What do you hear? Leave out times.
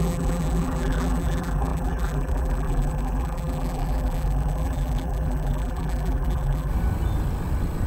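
Wind rumbling on the microphone.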